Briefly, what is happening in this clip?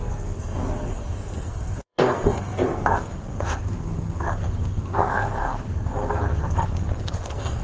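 Water at a rolling boil in a pan.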